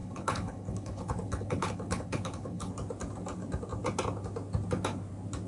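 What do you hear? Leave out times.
Fast typing on a Ducky One 2 Mini 60% mechanical keyboard: a quiet, continuous, irregular patter of key clicks with a few louder strokes, picked up by a clip-on mic on the typist's shirt. A faint steady low hum sits underneath.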